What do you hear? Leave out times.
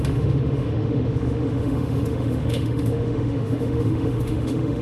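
Steady low hum in a small room, with a few faint soft clicks and squishes of a rat-tail comb parting gel-coated hair.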